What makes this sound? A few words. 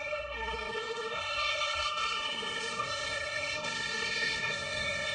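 fire engine siren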